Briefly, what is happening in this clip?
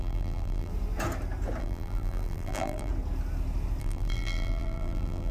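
JCB 140 tracked excavator's diesel engine running steadily under load while the bucket digs into earth and tree roots.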